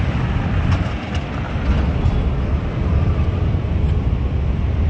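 Steady outdoor noise, a low rumble with a hiss over it, and a few faint clicks.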